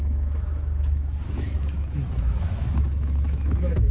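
Steady low rumble of a 4WD SUV's engine and drivetrain heard from inside the cabin as it drives along a rough mountain track, with a few faint knocks.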